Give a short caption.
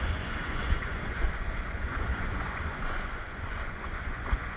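Steady wind rumble on the microphone mixed with water rushing and slapping under a kiteboard as it planes across choppy sea, with a few brief thumps from the board hitting chop.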